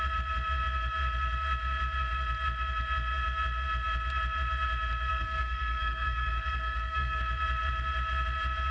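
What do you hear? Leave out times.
Rescue helicopter hovering, heard from a camera mounted on its fuselage: a loud, steady rotor rumble with a high whine held on a few steady pitches.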